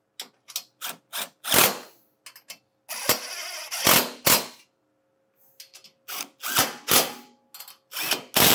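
Cordless impact driver run in quick trigger bursts, hammering bolts tight on a metal winch rack. There are a dozen or more short bursts at uneven spacing, with one longer run about two and a half seconds in.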